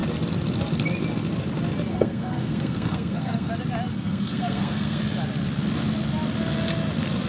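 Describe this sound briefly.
Steady low rumble of vehicle engines running, with faint voices in the background.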